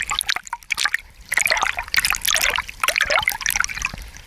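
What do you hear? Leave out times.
Water splashing and sloshing in irregular surges as a Labrador retriever swims back through choppy harbor water with a retrieved scoter, heard very close.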